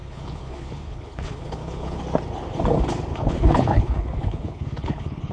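Dirt bike engine running at low revs, then revving harder and louder from about halfway in as the bike rides over a rocky trail. Several sharp knocks come during the louder stretch.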